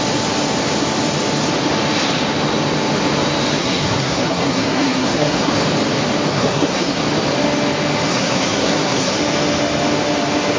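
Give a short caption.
Steady running noise of an automated bottle-palletizing line, with conveyors, drive motors and robot all running, a steady hum in several tones under a constant hiss. Now and then a short hiss rises over it.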